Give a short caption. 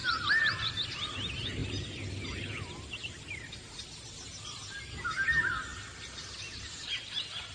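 Birds singing: many quick chirps.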